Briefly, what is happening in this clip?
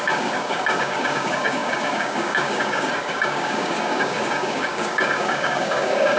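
Portable 15-inch cutting plotter running through a rubber sandblast-stencil job.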